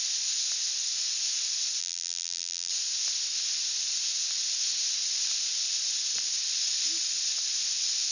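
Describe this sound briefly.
Steady, loud hiss of steam escaping from a coal-fired 5-inch gauge live steam locomotive.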